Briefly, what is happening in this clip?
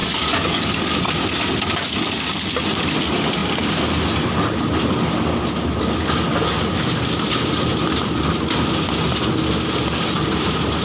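Coconut dehusking machine running, its rollers stripping husk into fibre as coconuts are fed through; a continuous, even mechanical noise with a faint steady hum.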